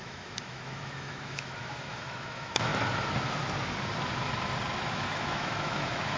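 Transit bus's diesel engine running at a rail crossing, a low steady rumble that turns suddenly louder about two and a half seconds in and stays loud.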